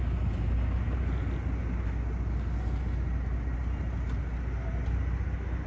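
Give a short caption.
Steady low rumble of road traffic, with the drone of idling vehicle engines.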